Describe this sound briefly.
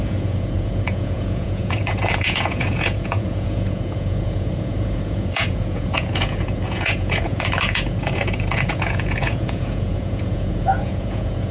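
Light, irregular clicks and taps of a wooden stir stick scraping resin out of a small plastic cup into a silicone mould, coming in short clusters with a single sharper tap now and then.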